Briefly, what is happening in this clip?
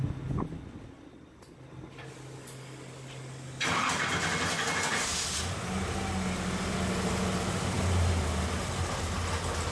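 Twin-turbo 427 cubic-inch LS V8 idling steadily with a deep, even tone.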